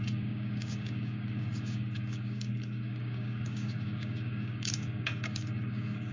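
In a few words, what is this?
puzzle pieces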